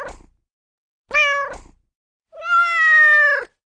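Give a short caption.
Recorded cat meows played from a cat-sounds phone app.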